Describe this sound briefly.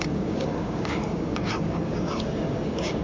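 Steady low background din.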